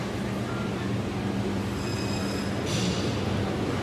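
Steady low mechanical hum of a large store's background noise, with a short hiss about three seconds in.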